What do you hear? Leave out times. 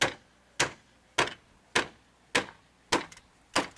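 Wooden peg being driven into a round-timber purlin joint with a heavy mallet whose head is a lawn bowl.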